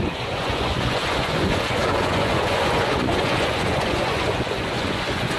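Small sea waves washing and breaking among the large stones of a rock breakwater, a steady surf hiss that swells about one and a half seconds in and then eases, with wind rumbling on the microphone.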